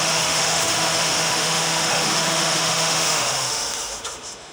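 Daihatsu Cuore car engine idling steadily; the hum fades away about four seconds in.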